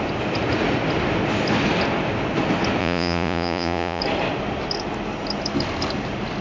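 R68 subway car running along the rails, heard from inside the car: a loud, steady rumble of wheels and running gear that gets a little quieter toward the end as the train comes into a station.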